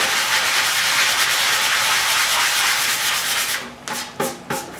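Fine foam sanding block rubbed by hand back and forth over cured body filler on a motorcycle gas tank: a steady scratchy hiss for nearly four seconds that then stops, followed by a few short scuffs. The filler is being sanded smooth and feathered into the surrounding paint.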